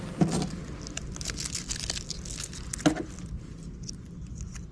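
Pressure tape being handled and peeled off its roll by hand: light crinkling and peeling with many small scattered ticks, faint throughout.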